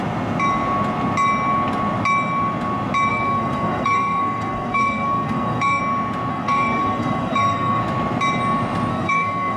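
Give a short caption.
NJ Transit ALP-46 electric locomotive and train departing.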